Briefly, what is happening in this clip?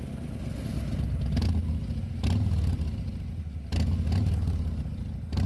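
Harley-Davidson 114 cubic inch V-twin running through Jekill & Hyde slip-on mufflers. It idles and is blipped on the throttle several times, each blip a short, louder swell.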